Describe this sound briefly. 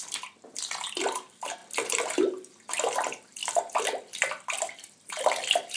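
A man urinating into a toilet bowl, the stream splashing into the water.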